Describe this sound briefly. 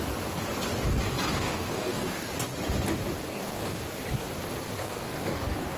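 Steady rush of a rocky mountain stream, with irregular knocks of footsteps on a metal-plated footbridge over it.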